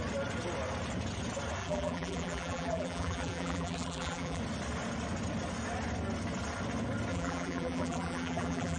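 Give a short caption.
Drag-racing engines run loudly at the starting line.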